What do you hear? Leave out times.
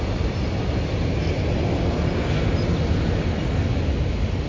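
Freight train passing: a steady rumble of wagons rolling over the rails.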